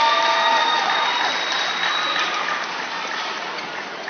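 Audience applauding, loudest at the start and slowly dying away.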